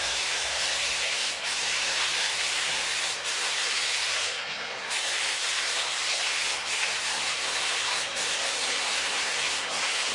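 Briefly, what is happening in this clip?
Compressed-air paint spray gun hissing steadily as it sprays clear coat, with two short dips in the hiss along the way.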